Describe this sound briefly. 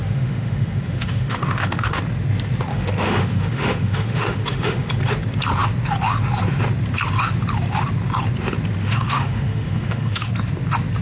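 Powdery shaved ice crunching and crackling as it is squeezed and packed between rubber-gloved hands: a dense, irregular run of fine crisp crackles over a steady low hum.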